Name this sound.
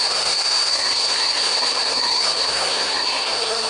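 passenger train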